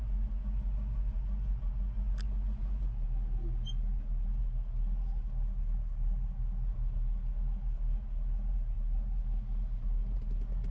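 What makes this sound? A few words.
truck engine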